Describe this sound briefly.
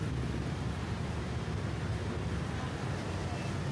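City street traffic of motorbikes and cars passing, a steady rumble.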